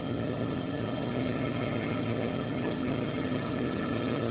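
Drill press motor running with a steady hum, turning the auger bit of a Delta hollow-chisel mortising attachment as it cuts a mortise in yellow pine.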